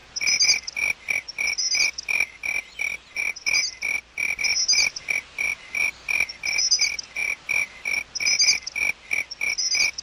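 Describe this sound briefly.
Night chorus of crickets and frogs.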